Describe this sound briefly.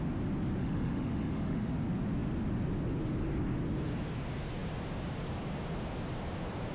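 Rushing airflow on the 360 camera's microphones during wingsuit freefall: loud, steady wind noise. It builds a little.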